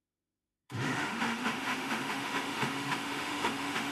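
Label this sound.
blender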